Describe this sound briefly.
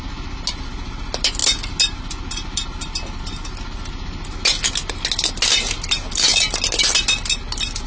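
Car tyre rolling slowly over blue plastic disposable razors, crushing them with a series of sharp cracks and snaps, over the low steady running of the car's idling engine.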